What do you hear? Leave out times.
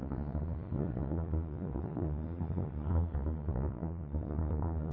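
Aerial fireworks shells bursting in quick succession, their booms running together into a continuous rumble with many short, sharp pops on top.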